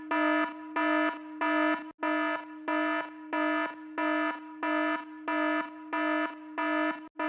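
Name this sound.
alarm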